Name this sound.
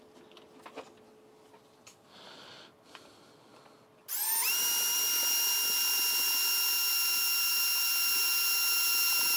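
cordless drill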